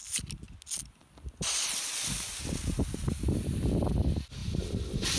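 Firework rocket's fuse sputtering with faint clicks, then about a second and a half in the rocket motor ignites with a sudden loud hiss that grows louder near the end. Wind buffets the microphone with a low rumble under the hiss.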